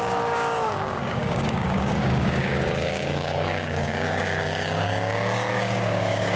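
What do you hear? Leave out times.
Supercharged race boat engines running flat out as the boats pass at speed.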